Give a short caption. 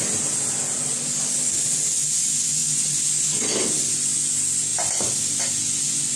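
Steady hiss over a low hum.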